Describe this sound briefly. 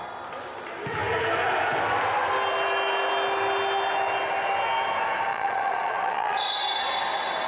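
Basketball game sounds in an indoor hall: the ball bouncing on the hardwood court and voices calling out, echoing in the large space.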